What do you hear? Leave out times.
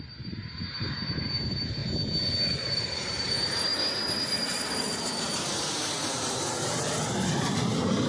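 A USAF Thunderbirds F-16 Fighting Falcon jet passing low overhead.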